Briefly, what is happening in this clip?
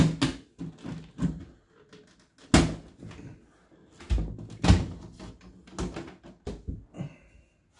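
Side panel of a PC tower case being handled and taken off: a run of sharp clicks and knocks.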